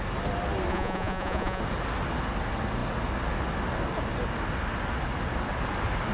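Steady low vehicle rumble, with faint voices in the first second or so.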